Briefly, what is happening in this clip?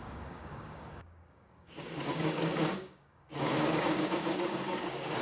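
Cordless drill cutting a round hole through the sheet-metal top of an electrical panel enclosure with a hole saw.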